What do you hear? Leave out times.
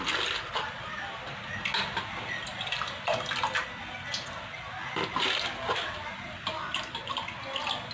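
Water ladled from a steel pot and poured into a large glass jar of olives, splashing and sloshing.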